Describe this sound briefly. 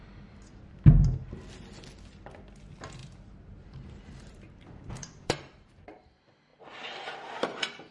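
Metal pâté en croûte mould being handled and its hinged side panels worked on a silicone pastry mat.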